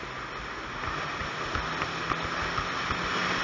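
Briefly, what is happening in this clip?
Ski-Doo Expedition 900 ACE snowmobile's three-cylinder four-stroke Rotax engine running steadily at cruising speed.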